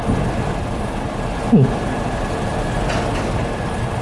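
Steady background room noise of a lecture space, with one short falling "hmm" from a man a little under two seconds in.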